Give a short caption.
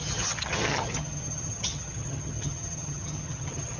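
Steady, high-pitched chorus of insects shrilling continuously, with a few faint clicks and knocks scattered through it.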